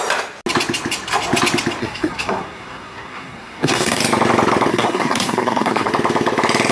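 A brief metal clank, then a Honda Chaly's small single-cylinder four-stroke engine is turned over and catches about three and a half seconds in, running with a fast, even beat.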